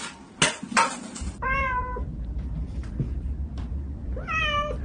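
Two sharp knocks about half a second in, then a cat meowing twice, about three seconds apart. The second meow rises at its start.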